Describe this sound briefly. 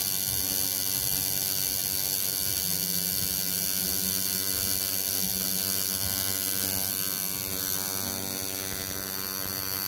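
Home-rebuilt coil tattoo machine fitted with a single needle, buzzing steadily as it lines small script lettering into skin.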